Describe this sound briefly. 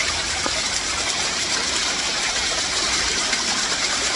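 Small plaza fountain's water jets splashing steadily into the basin.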